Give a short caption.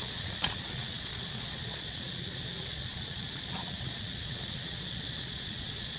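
Steady high-pitched drone of insects with a low hum underneath, broken by a few short sharp clicks.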